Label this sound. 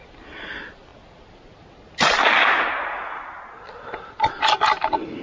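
rifle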